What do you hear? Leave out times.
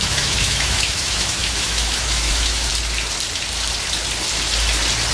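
Heavy rain falling steadily on a tiled roof and dripping thickly off the gutter edge, a dense even hiss full of drop patter.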